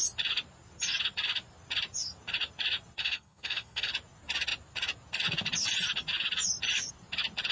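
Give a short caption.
Songbird nestlings begging in the nest.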